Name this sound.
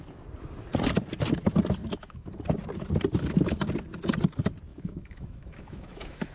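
fishing gear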